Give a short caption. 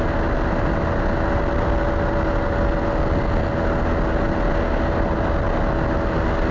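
Bajaj Pulsar RS200's single-cylinder engine running at a steady cruising speed, its hum held at one pitch without revving, under loud rushing wind on the rider's microphone.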